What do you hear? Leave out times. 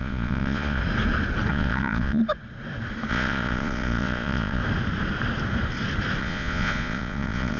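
Kiteboard planing over choppy water.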